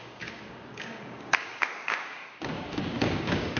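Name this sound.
body percussion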